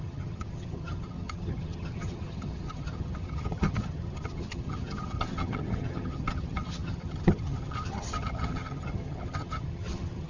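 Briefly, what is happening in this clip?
Small brass parts of a miniature windlass clicking and scraping against each other and the bench as they are fitted together by hand, with faint scattered ticks and taps throughout.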